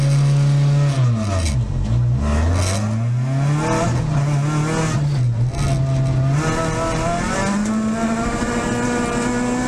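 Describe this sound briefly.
Peugeot 306 Group A rally car's four-cylinder engine heard from inside the cabin, revving up and dropping back repeatedly as the car is driven through the gears.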